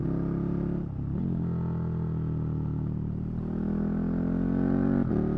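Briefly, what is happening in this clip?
KTM 1290 Super Duke R's V-twin engine under way, its note climbing and falling in pitch several times as the bike accelerates and eases off, with a few short breaks in the note along the way.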